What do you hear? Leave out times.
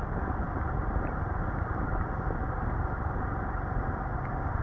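Motorcycle running steadily while being ridden along a road, engine and road noise making a continuous low hum.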